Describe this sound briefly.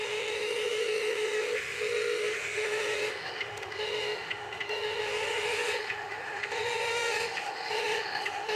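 Electric motors and gearboxes of radio-controlled model construction vehicles whining in short on-off bursts as they are driven and worked.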